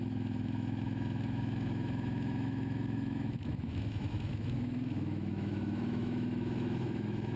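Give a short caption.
Yamaha V-Star 650 Custom's air-cooled V-twin running under way at city-highway speed, heard from the handlebars.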